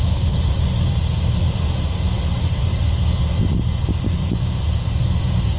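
Case IH 9240 combine on tracks running steadily as it harvests corn: a constant low engine rumble with a hiss above it. A few soft thumps come about three and a half seconds in.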